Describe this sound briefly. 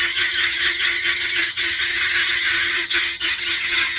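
A flock of guinea fowl calling in alarm.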